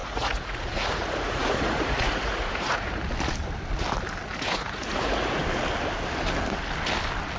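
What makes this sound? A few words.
footsteps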